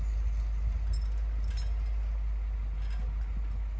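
A steady low rumble like a running engine, with a few faint metallic clinks from the chain hoist holding a steam locomotive driving wheel.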